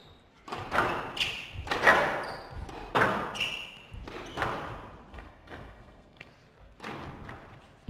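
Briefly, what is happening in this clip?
Squash rally.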